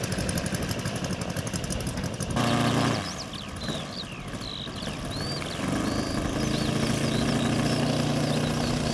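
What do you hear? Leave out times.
The engine of a large-scale radio-controlled P-51 Mustang model running with a fast pulsing beat as the model taxis.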